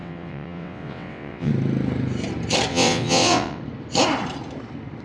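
An engine running steadily, suddenly louder about one and a half seconds in. Four short, loud hissing bursts follow in the second and third seconds.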